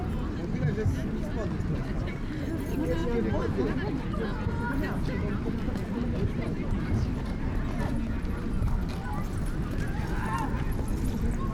Strzeszyn, Strzeszynskie lake - lawn near pier
plenty of people resting on a lawn at the lake shore, swimming, playing badminton, riding bikes. mellow atmosphere on a sunny Sunday afternoon. (sony d50)